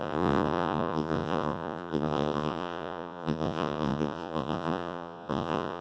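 Fireworks display going off: a rapid, irregular run of sharp pops and crackles over a continuous rushing noise, dipping briefly near the end before picking up again.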